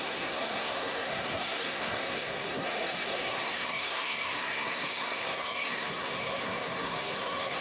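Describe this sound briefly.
Sikorsky CH-53 heavy helicopter running on the ground, its turboshaft engines and spinning rotors making a loud, steady roar.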